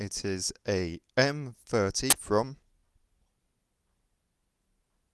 Speech > Solo speech
Subject : Testing a cheap "m30" mic someone gave to me, handheld plug-in power thing. Date YMD : 2025 06 05 - 16h Location : Albi France Hardware : Tascam FR-AV2, M30. Weather : Sunny day, mostly blue ideal pockets of clouds. 23°c 10km/h wind. Processing : Trimmed and Normalized in Audacity. Probably some fade in/out.